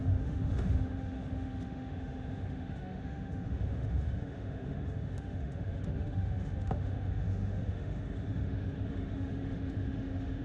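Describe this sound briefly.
A bus in motion, heard from on board.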